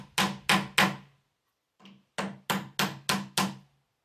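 Hammer striking galvanized nails driven at an angle into a wooden porch rail, sharp ringing metal-on-metal taps at about three a second: four blows, a pause of about a second, then five more.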